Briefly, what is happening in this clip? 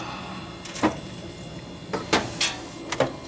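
Plastic tubing and fittings being handled with gloved hands.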